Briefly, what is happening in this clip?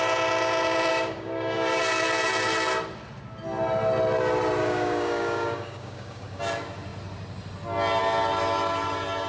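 Locomotive air horn sounding a chord in a series of about seven blasts, some short and some long, as the train approaches a grade crossing, over the low rumble of the train.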